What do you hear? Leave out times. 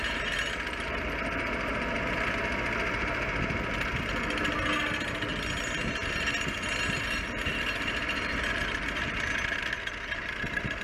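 Hydraulic vibratory pile hammer running without a break as it drives a steel pile into solid coral, a dense, fast buzzing hammering.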